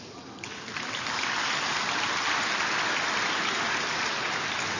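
Audience applauding, swelling about a second in and easing off a little near the end.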